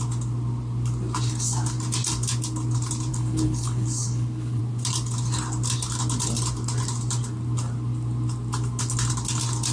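Typing on a computer keyboard: quick runs of keystrokes broken by short pauses, over a steady low hum.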